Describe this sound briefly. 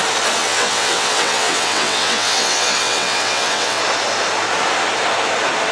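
A steam-hauled train of coaches running past close by along the platform, behind British Railways Standard Class 7 'Britannia' locomotive 70013: a steady loud rumble and rattle of wheels on the rails.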